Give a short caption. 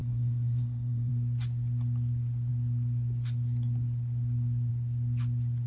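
A steady low hum with a fainter, higher tone above it, under faint, scattered clicks of trading cards being handled and sorted.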